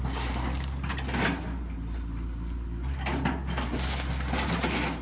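Excavator's diesel engine running steadily while its bucket tears into a house roof, with bursts of crunching, cracking wood and roofing about half a second in, around three seconds in, and again around four to five seconds in.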